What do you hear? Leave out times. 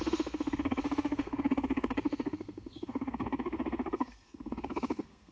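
Guinea pig purring in a string of bouts of rapid, low vibrating pulses.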